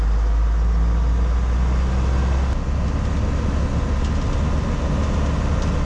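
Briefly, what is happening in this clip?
A truck's engine and road noise heard from inside the cab while driving.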